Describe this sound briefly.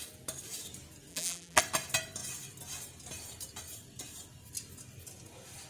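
Metal cookware clinking and knocking: a steel bowl and a slotted spoon against a metal cooking pot as crushed fried onions are tipped in. There are scattered light clicks.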